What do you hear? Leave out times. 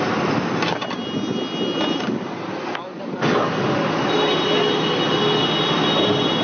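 Steady road traffic with vehicle horns sounding repeatedly.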